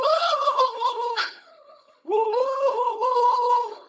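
Yorkshire terrier puppy howling: two long, wavering, held calls, the second starting about two seconds in.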